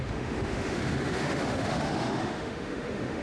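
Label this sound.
waves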